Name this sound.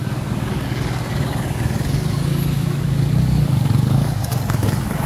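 vehicle engine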